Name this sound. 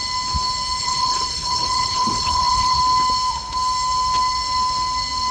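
locomotive horn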